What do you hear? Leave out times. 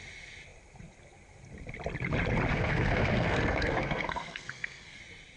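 Scuba regulator breathing underwater.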